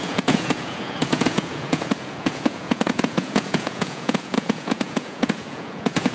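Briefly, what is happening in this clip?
Fireworks grand finale: aerial shells bursting in a rapid, continuous barrage.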